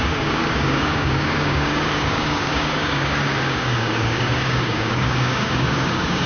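Diesel engine of a blue pulling tractor running flat out under full load as it drags the weight-transfer sled, with a steady high whine over the engine. The whine starts to fall right at the end as the throttle comes off at the end of the pull.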